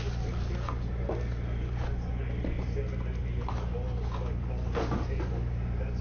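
Cardboard trading-card boxes being handled and set down on a table: a few light knocks and taps, spread out, over a steady low hum.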